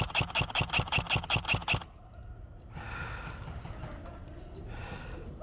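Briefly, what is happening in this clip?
Airsoft rifle firing three fully automatic bursts of rapid, evenly spaced shots.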